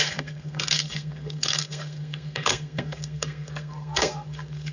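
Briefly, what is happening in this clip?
White slime mixed with pink foam beads being squeezed and poked by fingers, giving sharp, irregular pops and clicks, sometimes two or three in quick succession.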